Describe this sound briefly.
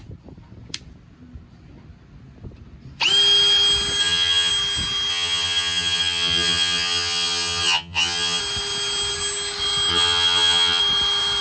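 AEG 18V brushless hammer drill running free with no load.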